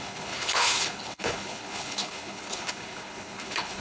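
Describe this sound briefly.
Kitchen utensil clatter.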